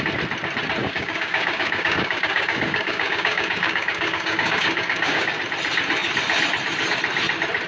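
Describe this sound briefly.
Red stationary diesel engine driving the winch of a concrete bucket hoist, running steadily with a fast even knock.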